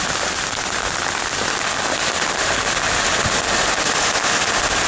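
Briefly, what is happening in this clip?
A steady, crackling hiss of water with many tiny pattering clicks.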